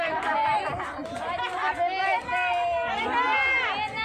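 Several people talking and calling out over one another: lively group chatter with no single clear speaker.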